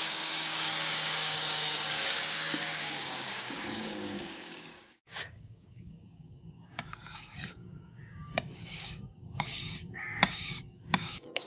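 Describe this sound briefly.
A power grinder's spinning abrasive disc grinding the steel blade of a billhook.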